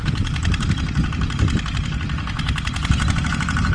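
Diesel engine of a walk-behind (two-wheel) tractor running steadily with a rapid, even firing beat.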